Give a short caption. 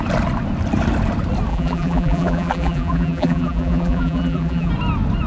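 A flock of birds calling continuously in many overlapping short calls, over a low steady background rumble.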